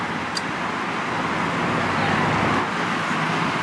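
Road traffic noise from a busy city street: a steady rush of passing vehicles that swells a little around the middle and eases off again.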